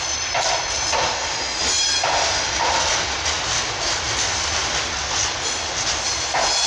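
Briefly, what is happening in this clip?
Unpowered Intercity passenger coaches rolling slowly, their wheels clicking and knocking over rail joints at irregular intervals.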